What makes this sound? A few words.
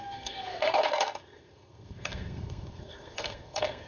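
metal debris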